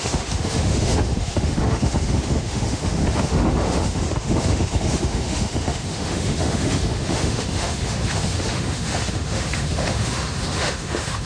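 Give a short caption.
Lake water rushing and splashing along the hull of a Hunter Legend 37 sailboat under way, with wind buffeting the microphone as a loud low rumble.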